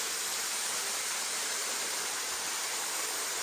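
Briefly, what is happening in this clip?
Model trains running on the layout's track: a loud, steady noise of the wheels rolling and the motors running, with no distinct clicks or pauses.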